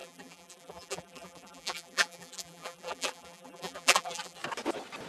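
Chrome trim being handled and pressed into the enamelled steel backsplash of a vintage Universal gas stove: irregular small metallic clicks, taps and scrapes, the loudest a sharp click about four seconds in.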